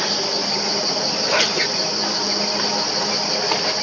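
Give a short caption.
Steady, unbroken high-pitched drone of an insect chorus.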